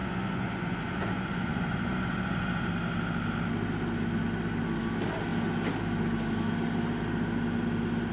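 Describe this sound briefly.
Backhoe loader's diesel engine running steadily while working a stump crusher attachment.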